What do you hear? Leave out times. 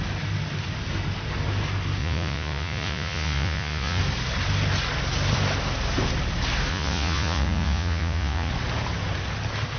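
Four-wheel drive's engine running steadily under a rushing hiss that swells and fades a few times.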